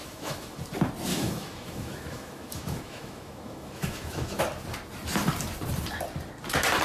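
A dog rubbing and rolling on a bare mattress: scattered soft thumps and rustling of fur on fabric, with one sharper thump early on. Near the end comes the loudest part, about a second of fast rattling.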